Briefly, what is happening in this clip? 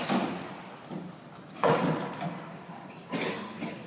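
Knocks and clatters of a Rube Goldberg machine's parts as it runs through its steps: five or so sharp impacts.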